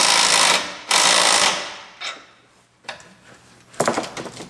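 Cordless electric ratchet spinning the nut down on top of a truck's front shock absorber, drawing the shock up into its mount. It stops about a second in and gives one more short burst. A quick cluster of clicks and knocks follows near the end.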